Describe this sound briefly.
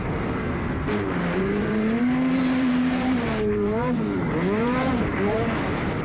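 Snowmobile engine revving up and down as the sled ploughs through deep powder, its pitch swooping with the throttle.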